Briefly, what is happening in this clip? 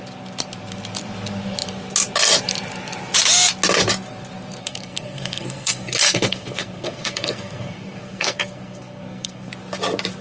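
Irregular clicks, scrapes and clinks of a thin metal pick and small parts against a Makita M693D 12V impact driver's metal hammer case and plastic housing as it is taken apart by hand.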